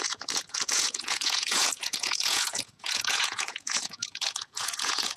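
Foil wrapper of a Panini basketball trading-card pack being torn open and crinkled by hand, a dense run of crackling and tearing.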